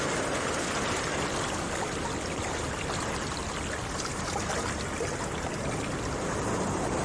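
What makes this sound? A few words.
sea waves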